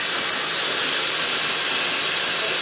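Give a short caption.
Steady hiss of air from a Bridgeport Torq-Cut TC4G CNC vertical mill as its tool carousel goes to its home position.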